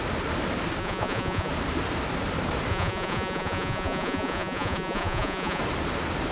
Soundscapes > Urban
A recording of fast flowing water passing through an outlet into a pond.
fast, field, flow, outlet, recording, water